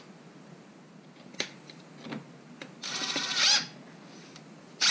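DeWalt cordless driver running briefly about two and a half seconds in, tightening a brake caliper mounting bolt, with a few light clicks of the socket and bolt before it. Two loud clatters near the end.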